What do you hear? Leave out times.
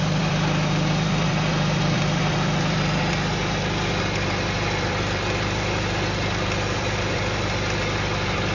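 Small vintage tractor's engine running steadily as it pulls a cultivator through the corn rows, a low, even drone.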